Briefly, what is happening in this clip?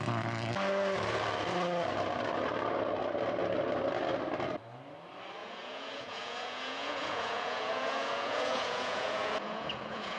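Toyota GR Yaris Rally1 Hybrid rally car at full throttle, its 1.6-litre turbocharged four-cylinder engine revving up and down through quick gear changes.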